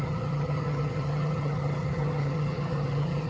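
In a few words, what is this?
hum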